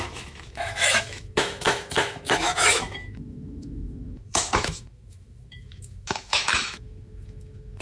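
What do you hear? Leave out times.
Kitchen food-prep sounds: scattered short knocks and clicks of containers and utensils against a bowl.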